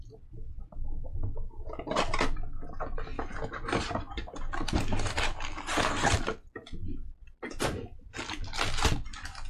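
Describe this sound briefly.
Foil trading-card pack wrappers crinkling and tearing as packs are opened by hand, in a run of short, irregular rustling bursts.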